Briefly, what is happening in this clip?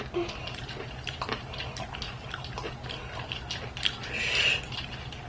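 Close-miked mouth sounds of a person eating.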